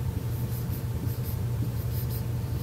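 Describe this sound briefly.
Dry-erase marker writing a word on a whiteboard: faint, short scratchy strokes over a steady low room hum.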